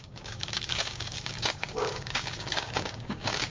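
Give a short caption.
The foil wrapper of a Panini Donruss Optic basketball card pack crinkling as it is torn and peeled open by hand: a dense, irregular run of sharp crackles that goes on throughout.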